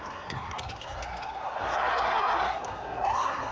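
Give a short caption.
Basketball game sound in an arena: a ball bouncing on the hardwood court and short sharp court noises over a steady crowd murmur.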